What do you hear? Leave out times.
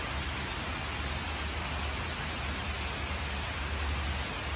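Steady rain falling on leaves, an even hiss with a constant low rumble underneath.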